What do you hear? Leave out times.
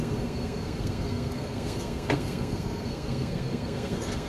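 Steady cabin drone of an Airbus A380 taxiing, heard from the upper deck: a low rumble with a few steady whining tones from its Rolls-Royce Trent 900 engines and occasional faint light rattles.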